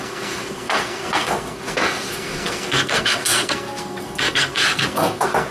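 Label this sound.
scissors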